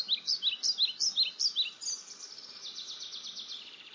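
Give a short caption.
Songbirds singing.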